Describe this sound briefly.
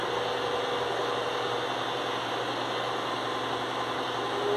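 Cordless electric hair clipper running with a steady buzzing hum while cutting hair in short strokes.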